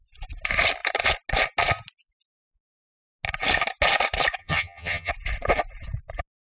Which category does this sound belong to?
Sound effects > Objects / House appliances